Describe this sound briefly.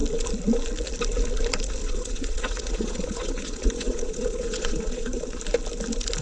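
Underwater ambience picked up by a GoPro camera's microphone: a steady, muffled rush of moving water with many faint clicks scattered through it.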